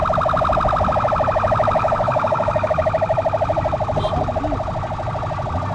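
Vehicle siren sounding a fast pulsing warble, loud and steady, that cuts off abruptly near the end.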